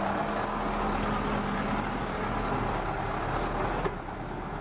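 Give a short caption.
Dump truck's diesel engine revving and straining, its pitch rising and falling, as the rear wheel spins in loose soil. A few short sharp clicks or hisses cut through.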